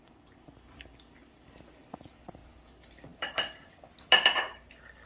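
Cutlery and dishes clinking against a ceramic plate: a few faint taps, then two loud ringing clinks about three and a half and four and a half seconds in.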